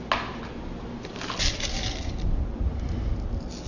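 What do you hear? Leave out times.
Small handling sounds from gloved hands decorating a cake.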